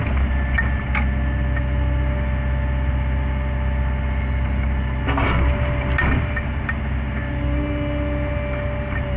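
Sany SY50U mini excavator's diesel engine running steadily, heard from inside the cab, with a steady whine over the drone. A few sharp clicks or knocks come about half a second in and again about six seconds in.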